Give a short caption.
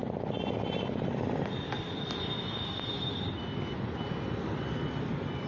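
Busy road traffic heard from a bicycle riding among it: steady engine and road noise from motorbikes, scooters and cars.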